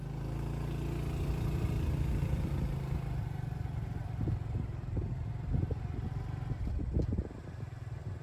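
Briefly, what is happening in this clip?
Motorbike running along a bumpy dirt track, its sound swelling and easing as it goes, with knocks and rattles here and there.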